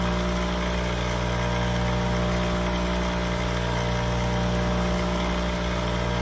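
Electric bench buffer running with a steady hum, its buffing wheel spinning as it polishes a polymer pistol frame.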